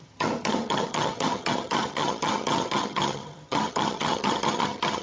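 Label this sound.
hammer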